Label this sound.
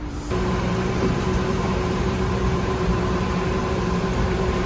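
microwave oven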